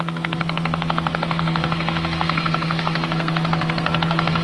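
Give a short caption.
Helicopter in flight, its rotor beating in a rapid, even chop over a steady engine hum.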